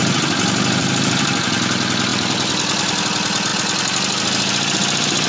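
Chang Jiang 750 M1's side-valve flat-twin engine idling steadily just after a cold kick start, with the choke partly off and the ignition retarded.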